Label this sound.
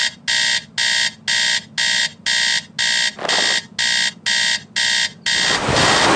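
alarm clock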